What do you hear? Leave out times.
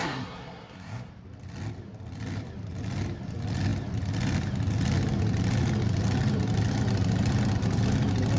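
Mini rod pulling tractor's engine running flat out under load, holding a high, steady pitch.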